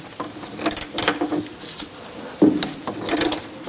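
Ratchet loosening a fuel-tank strap bolt: two short runs of rapid pawl clicks, about a second in and again near the end, with a single sharp knock between them that is the loudest sound.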